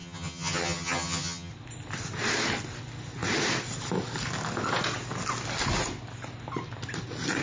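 Large cardboard shipping box being handled and turned on a tabletop: scattered knocks and taps, with stretches of cardboard scraping as it slides, and one sharper knock near the end. A steady low hum runs underneath.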